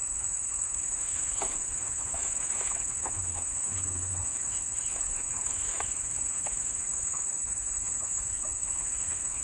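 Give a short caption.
Steady high-pitched insect chorus, with two unbroken shrill tones, one very high, holding unchanged throughout.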